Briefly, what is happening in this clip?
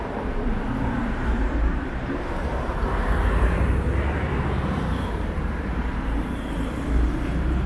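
Street traffic: cars passing, a low rumble of engines and tyres that swells and eases several times.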